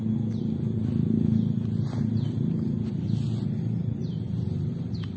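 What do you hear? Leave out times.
Outdoor ambience while walking on grass.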